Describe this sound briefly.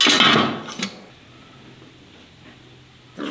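A dog barking.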